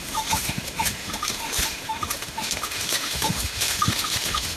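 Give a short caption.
A flock of sheep browsing on cut leafy branches: a steady patter of leaves rustling and twigs snapping as they strip and chew the foliage, with short tinkling tones that sound like small livestock bells.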